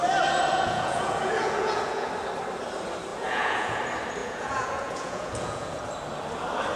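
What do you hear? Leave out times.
Players shouting to each other on a futsal court, their voices echoing in the sports hall, with a few thuds of the ball being kicked.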